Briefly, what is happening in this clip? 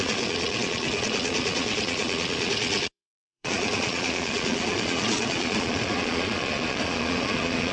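Diesel injection pump test bench running a rebuilt Zexel six-cylinder inline pump: a steady mechanical run with a fast, even pulsing chatter, while the pump's fuel delivery is being set.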